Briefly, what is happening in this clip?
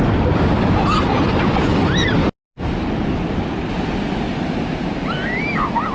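Ocean surf washing steadily, with wind on the microphone.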